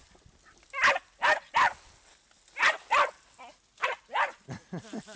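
Jack Russell terrier barking in play, about seven loud, sharp barks in quick groups of two or three.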